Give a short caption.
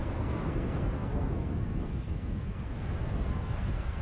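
Gulf surf washing onto the beach, with wind buffeting the microphone in a steady low rumble.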